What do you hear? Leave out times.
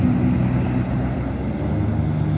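2007 Yamaha FX140 WaveRunner's four-stroke four-cylinder engine running under throttle, its pitch rising and falling with the throttle and turns.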